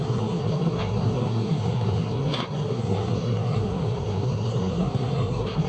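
Propane torch burning steadily with a constant rushing noise as it heats a crucible to melt zinc. A few light clicks sound over it.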